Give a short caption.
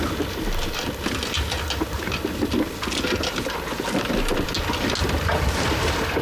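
Two-wheeled handcart carrying a milk can rolling along a gravel road, its wheels crunching along with the pusher's footsteps and irregular small clicks and rattles.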